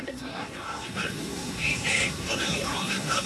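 A tour boat's motor sets in with a low, steady hum about a second in, under voices talking.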